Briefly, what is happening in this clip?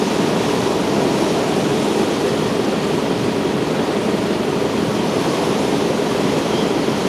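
Steady wash of shallow seawater lapping over a pebble beach.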